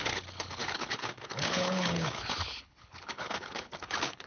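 Plastic Lego pieces and toy cars clattering and scraping on a Lego baseplate as they are handled and moved, with many short clicks. A short hummed voice sound comes about two seconds in.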